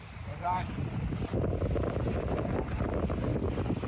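Strong wind buffeting the microphone, with small waves lapping on a lakeshore. A brief pitched call sounds less than a second in.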